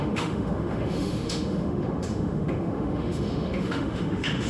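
A few faint, irregular clicks and light taps from food being handled, over a quiet steady room hum.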